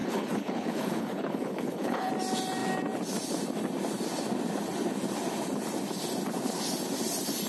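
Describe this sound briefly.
Train running at speed, heard from the open coach door.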